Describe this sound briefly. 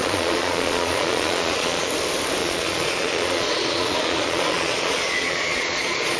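Several go-kart engines running as karts lap an indoor track, a steady dense din.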